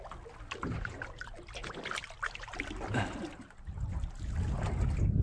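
Water splashing and trickling at the side of a boat as a golden trevally is let go back into the sea. A low rumble builds over the last two seconds.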